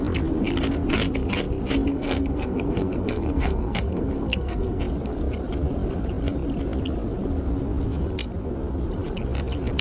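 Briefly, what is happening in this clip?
A person chewing a mouthful of food close to the microphone, with many irregular wet mouth clicks and crunches.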